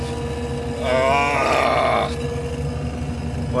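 Claas Dominator combine harvester's Mercedes diesel engine running steadily just after starting, heard from inside the cab as a low hum with a constant whine. About a second in, a man makes a wordless vocal sound lasting just over a second.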